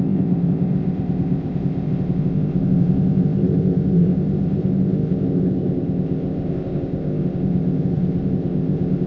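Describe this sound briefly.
Cabin noise of a Boeing 737-800.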